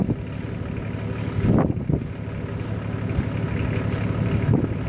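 Steady deep rumble of the erupting Eyjafjallajökull volcano's ash column, with a few brief louder surges.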